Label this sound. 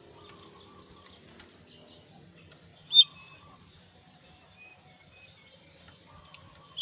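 babbler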